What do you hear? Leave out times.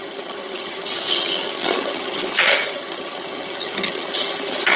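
Chef's knife dicing boiled potatoes.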